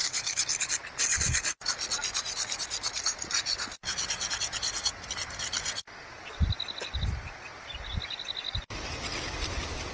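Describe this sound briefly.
Chalk rubbed and scraped on a concrete road surface in quick back-and-forth strokes, shading a drawing.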